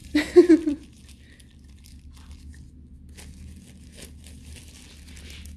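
Thin translucent sleeve crinkling and rustling as a pair of sunglasses stuck inside it is worked loose. A short pitched sound, the loudest thing here, comes about half a second in.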